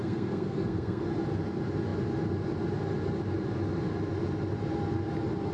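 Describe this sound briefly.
Boeing 777-200 cabin noise in flight on the approach: the steady rumble of the jet engines and rushing air heard from a window seat beside the engine, with a faint high whine that wavers slightly in pitch.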